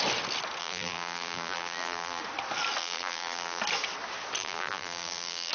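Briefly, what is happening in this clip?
BMX bike riding on skatepark ramps.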